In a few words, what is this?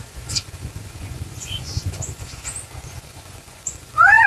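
cat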